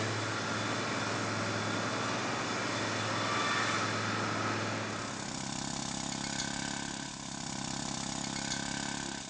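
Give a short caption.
Walk-behind road saw's engine running under load as its wet diamond blade cuts a slot in asphalt, a steady drone with a harsh grinding hiss.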